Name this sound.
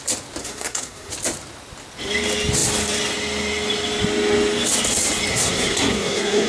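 winch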